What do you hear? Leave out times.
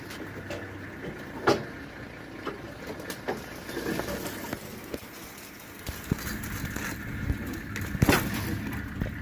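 Toyota safari game-drive vehicle's engine running steadily at low speed, with a few sharp clicks or knocks.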